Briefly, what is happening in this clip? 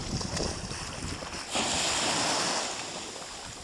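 Sea washing in the shallows.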